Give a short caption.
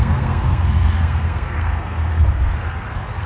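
Outdoor ambience: a steady high drone of insects, crickets or similar, over an uneven low rumble.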